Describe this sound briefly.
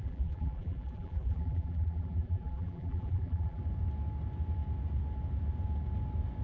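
Cabin noise aboard a Boeing 787-8 Dreamliner with Rolls-Royce Trent 1000 engines: a loud, steady low rumble of engines and airflow with an even rushing hiss. A single steady whining tone holds throughout, having risen in pitch just before.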